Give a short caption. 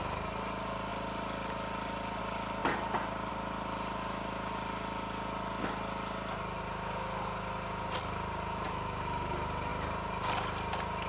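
Timberwolf TW-5 commercial log splitter's small gasoline engine running steadily.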